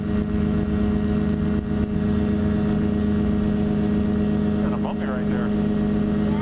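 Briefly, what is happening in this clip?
Quad City Challenger ultralight's Rotax two-stroke engine and propeller running steadily at low power while the aircraft taxis on the runway.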